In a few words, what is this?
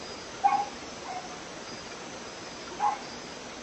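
animal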